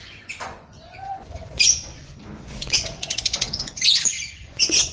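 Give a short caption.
Caged lovebirds and parrots chirping.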